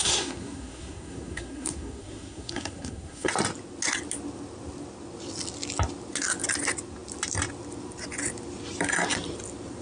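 Crisp, hollow fried puri shells crackling and cracking as they are handled and poked open with the fingers, in a few short clusters of sharp crunches.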